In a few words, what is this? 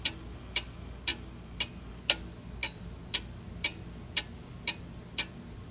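clock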